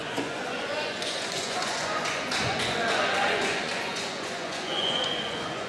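Several voices talking and calling out in a sports hall, with scattered small knocks. About four and a half seconds in there is a short, steady whistle blast, a wrestling referee's whistle.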